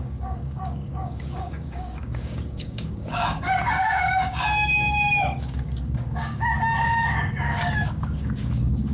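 A rooster crows loudly about three seconds in, a long call that rises and then holds one steady note, and a shorter crow follows about a second later. Faint rapid squeaks, about three a second, come before it in the first two seconds.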